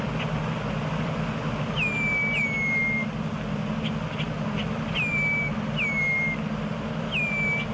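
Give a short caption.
Red-winged blackbird calling: about seven short, clear whistles that slur downward.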